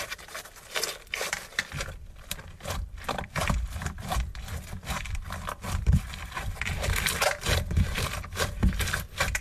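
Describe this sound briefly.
Hands squeezing and kneading crunchy slime, giving a run of irregular crackles and pops with squishy thumps as it is pressed.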